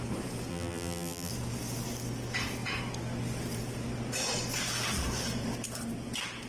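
Plates and dishes clinking and knocking on the table over a steady low hum, with a few short sharp clatters through the middle.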